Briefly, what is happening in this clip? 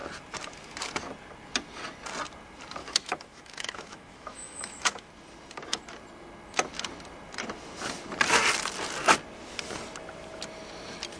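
Irregular clicks, clunks and rattles of hands working at a car battery's terminal clamps and cables.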